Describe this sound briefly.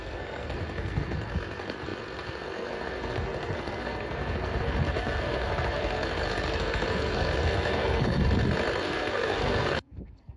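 Stihl MS880 chainsaw on a chainsaw mill running flat out in the cut.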